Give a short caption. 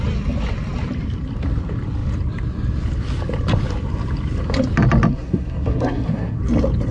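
Water lapping and sloshing against a plastic kayak hull, with scattered clicks and knocks from a fishing reel and tackle being handled as the line is reeled up and checked.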